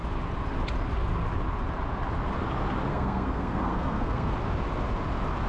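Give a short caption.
Steady low rumble and noise of a bicycle ride picked up by a bike-mounted camera.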